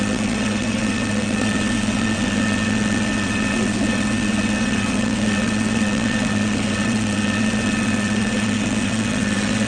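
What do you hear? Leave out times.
A vehicle engine running at a steady speed, its drone unchanging.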